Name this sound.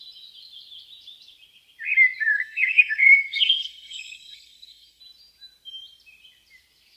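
blackbird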